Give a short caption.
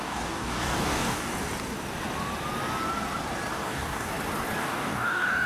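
Two-tone police sirens from a response car and vans, several wailing at once and out of step, so the rising and falling sweeps overlap, over steady traffic noise.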